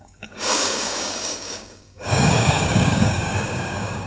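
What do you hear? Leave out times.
A woman breathing slowly and audibly, three long soft breaths with a faint fourth between them, as she calms her breath after strenuous exercise.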